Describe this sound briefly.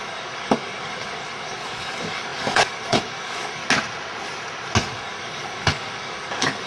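An axe splitting firewood on a chopping block: about nine sharp chops at uneven intervals.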